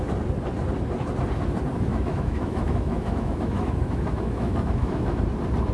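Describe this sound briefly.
Steam train running along the track, heard from an open-sided passenger carriage behind the locomotive: a steady, even running noise of wheels and cars on the rails.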